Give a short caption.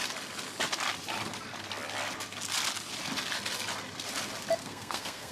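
Plastic grocery packaging crinkling and rustling in short, irregular bouts as groceries are handled at a supermarket checkout.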